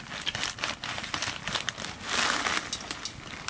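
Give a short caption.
Thin plastic noodle packet crinkling and rustling in the hands in irregular bursts as it is opened and the dry noodles are tipped out.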